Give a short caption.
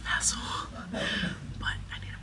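A woman whispering, with scattered sharp clicks.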